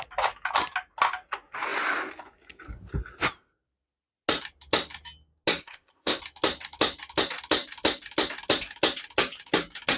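Rapid string of sharp shots from an M4-style air rifle fired at a breeze block, about three to four a second, with a short pause partway through. A brief rushing noise comes about two seconds in.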